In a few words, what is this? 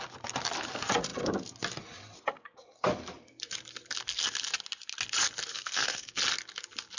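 card wrappers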